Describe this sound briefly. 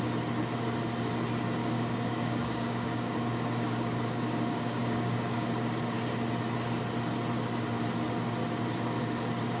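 Pit Boss vertical pellet smoker's motors humming steadily during start-up while the fire pot lights.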